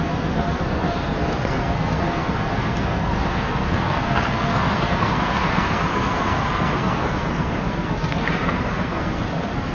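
Steady city street traffic: the running of cars and tyres on the road, with one vehicle passing more closely around the middle.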